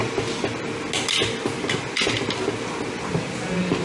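Metal spoon clinking and scraping against an aluminium cooking pot as thick curry is stirred, with a handful of sharp knocks.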